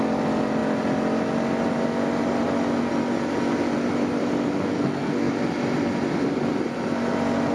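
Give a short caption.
Motorcycle engine running under way, its pitch climbing under throttle and dropping back several times, over a steady rush of wind noise.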